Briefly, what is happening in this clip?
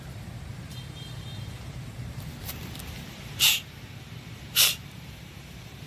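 Steady low rumble of distant city traffic.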